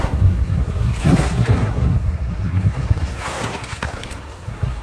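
Wind buffeting the microphone over small Lake Michigan waves washing onto the sand at the water's edge, with a few brief swishes of water. The wind rumble eases off in the second half.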